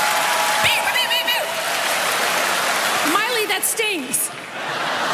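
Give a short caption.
Large audience laughing and applauding: a steady wash of clapping.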